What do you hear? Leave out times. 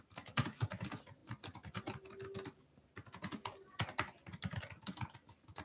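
Typing on a laptop keyboard: quick, irregular key clicks.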